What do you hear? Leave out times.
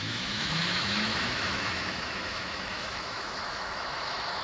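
A Volkswagen ID.7 electric car driving.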